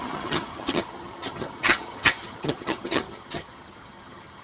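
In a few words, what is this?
gear shifter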